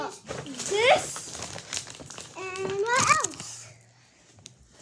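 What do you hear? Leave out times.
Plastic packaging crinkling and rustling as it is pulled out of a paper gift bag.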